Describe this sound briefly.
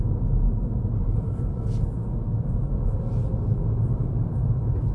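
Ford Fiesta driving at low speed, heard from inside the cabin: a steady low rumble of engine and tyre noise, with a few faint ticks.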